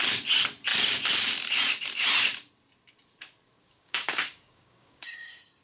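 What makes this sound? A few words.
impact wrench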